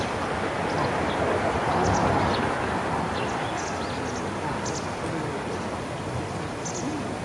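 Small birds chirping in short, high calls scattered throughout, over a steady wash of outdoor background noise that swells briefly about two seconds in.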